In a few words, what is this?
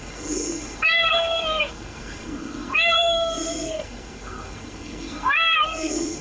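cat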